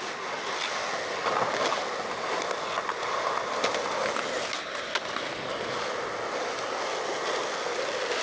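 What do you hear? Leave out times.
Skateboard wheels rolling over rough asphalt, broken by sharp cracks of the tail popping and the board slapping down on landings, about a dozen times.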